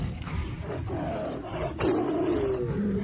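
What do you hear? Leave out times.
A string of different animal calls.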